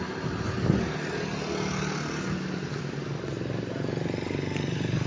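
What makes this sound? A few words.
vehicle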